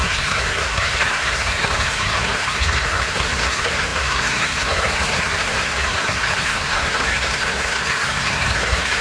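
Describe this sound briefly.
Steady rush and trickle of water spilling down a small irrigation dam into the canal pool below.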